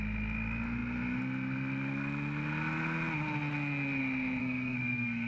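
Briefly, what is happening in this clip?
Onboard sound of a YCF 125cc four-stroke single-cylinder pit bike engine at racing pace. The revs climb under acceleration and fall away several times as the bike slows for corners, with a steady high hiss underneath.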